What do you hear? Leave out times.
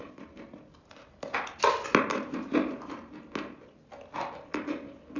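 Dry white chalk topped with dark flakes being bitten and chewed close to the microphone: crisp crunching and crackling throughout.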